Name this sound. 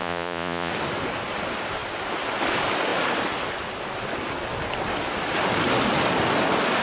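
ocean waves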